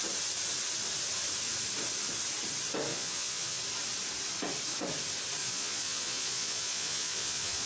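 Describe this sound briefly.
Chopped tomatoes sizzling steadily on a hot flat griddle pan as they are stirred and pressed with a metal spatula and tongs, with scattered scrapes and taps of the utensils on the pan.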